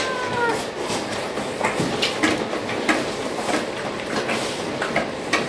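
Springador (Labrador × springer spaniel) puppies nursing. One puppy gives a brief high whine that slides down in pitch just after the start, among many short wet clicks and smacks from suckling and scrabbling.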